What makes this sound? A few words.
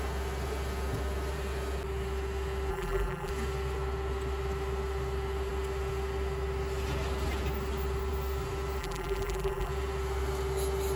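asphalt finisher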